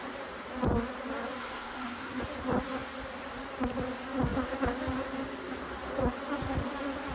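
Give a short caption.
Honeybees buzzing steadily, a low hum with a higher overtone.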